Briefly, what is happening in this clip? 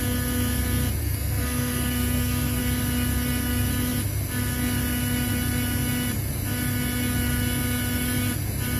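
Small high-speed electric rotary tool running with a steady whine, grinding away metal on a knife-handle band.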